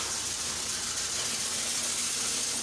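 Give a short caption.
Vishwakarma chickpea thresher running steadily as plants are fed in, together with a tractor's diesel engine; a constant low hum under a broad hiss.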